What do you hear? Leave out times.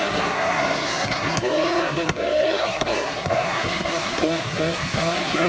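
Infiniti G35's V6 revving hard while the car drifts on wet pavement.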